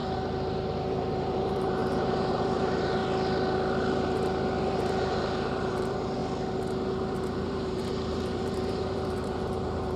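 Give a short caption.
BNSF diesel freight locomotives running as they approach and pass, a steady engine drone with the rumble of the train's cars on the rails, growing louder as the train comes closer.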